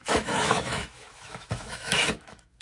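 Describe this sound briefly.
A Priority Mail envelope being torn open and handled: scattered paper rustles and small taps.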